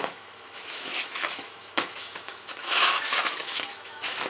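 Fabric shopping trolley bag rustling as it is handled and its flap pulled closed, loudest about three seconds in, with a sharp knock about two seconds in.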